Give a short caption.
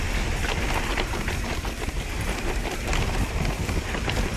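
Specialized Stumpjumper mountain bike riding fast down a dry dirt singletrack: knobby tyres rolling on dirt, with frequent small knocks and rattles from the bike over bumps and wind buffeting the microphone.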